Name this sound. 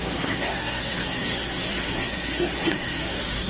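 toy car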